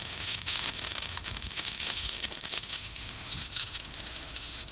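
Plastic wrap crinkling and tearing as it is stripped off two metal L brackets, with metallic clinks as the brackets are handled. Near the end come a few single knocks as they are set down on a wooden table.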